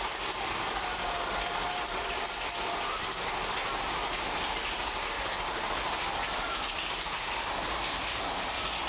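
Big Thunder Mountain Railroad mine-train roller coaster running along its track, heard from on board: a steady rattling, clacking ride noise.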